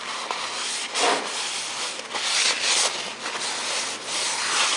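Paper towel rubbing and wiping a flanged metal bearing cover plate on a steel bench: a series of soft swishing wipes, a few stronger strokes among them, as old oily grime is cleaned off the part.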